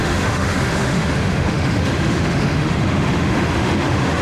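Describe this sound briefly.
Mixed freight train's tank cars and flatcars rolling past: a steady, loud running noise of steel wheels on the rails.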